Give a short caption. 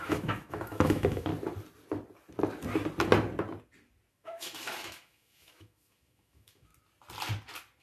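A large folding cardboard game board and its box being handled: card rustling and sliding, with light knocks as the board is opened out and laid flat.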